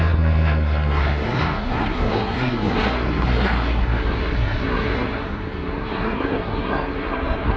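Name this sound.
turboprop aircraft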